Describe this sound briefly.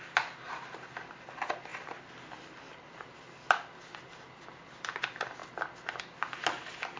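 A sheet of origami paper being folded and creased by hand: faint, irregular crinkles and crackles in clusters, with a few sharper snaps of stiff paper.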